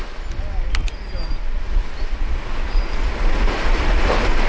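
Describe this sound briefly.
Low rumble of a 2022 Ford Ranger pickup crawling down a rough, rocky four-wheel-drive track, heard from inside the cab.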